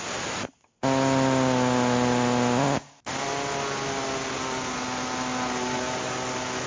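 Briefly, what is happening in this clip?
Handheld electric power cutting tool whining as its blade cuts through the plastic mesh of a truck grille, the pitch wavering a little under load.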